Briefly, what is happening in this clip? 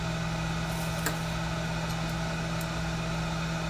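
Hot-air heat gun running steadily, its fan motor humming with a hiss of blown air, while it preheats a circuit board ahead of desoldering a surface-mount LED. A few faint clicks sound over it.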